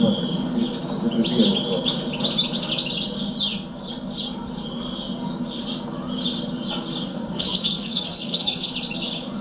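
Caged songbird singing: fast warbling trills and chirps, with a quick falling sweep about three and a half seconds in and again near the end.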